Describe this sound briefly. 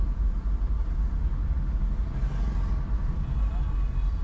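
Steady low rumble of a car driving through city traffic, heard from inside the car, with several short horn toots from the surrounding traffic.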